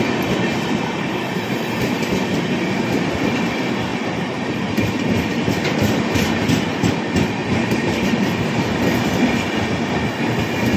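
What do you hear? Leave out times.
Coaches of the Bikaner–Sealdah Duronto Express running through a station platform without stopping: a steady rumble and rush of wheels on rail as car after car goes by.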